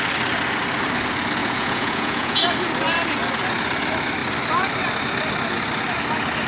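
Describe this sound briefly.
Diesel engines of two F15 Hydra pick-and-carry hydraulic cranes running steadily under lifting work.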